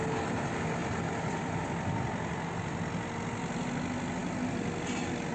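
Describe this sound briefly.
Diesel engine of a Case 770 backhoe loader running under load as it works its front bucket through dry soil.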